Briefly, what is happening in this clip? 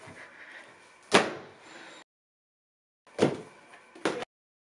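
Three dull thumps.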